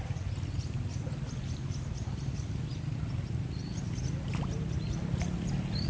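Riverbank ambience: a steady low rumble with rapid high-pitched chirps, about four a second, and a thin steady high whine above them.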